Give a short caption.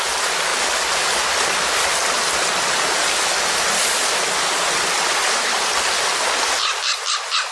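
Steady rushing of river water.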